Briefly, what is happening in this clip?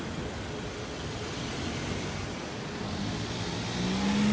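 Road traffic noise.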